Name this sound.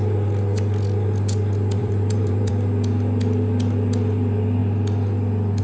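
facial device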